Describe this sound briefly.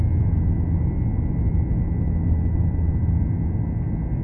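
Boeing 737-800 cabin noise during climb-out after takeoff: the CFM56 engines' loud, steady rumble with a faint steady high whine, slowly getting quieter.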